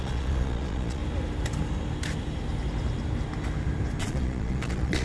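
Steady low rumble of road traffic, with a faint steady hum through the middle and a few sharp clicks, the loudest near the end.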